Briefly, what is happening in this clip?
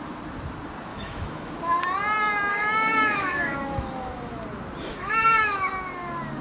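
Domestic cats in a territorial standoff, yowling and growling at each other.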